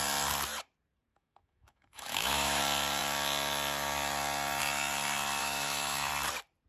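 Cordless 20V hammer drill with a chisel bit hammering against a concrete slab: a short burst of under a second, a pause of about a second, then a steady run of about four and a half seconds that cuts off. A different sound starts just before the end.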